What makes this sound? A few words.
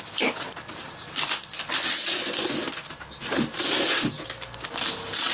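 handling noise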